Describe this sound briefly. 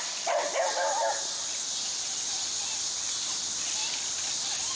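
Beagle barking in short bursts while chasing a radio-controlled truck.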